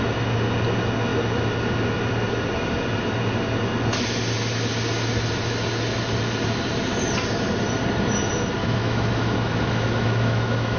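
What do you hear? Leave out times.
Fukui Railway 770-series tram running, heard from inside the car: a steady low hum and rumble of the running gear.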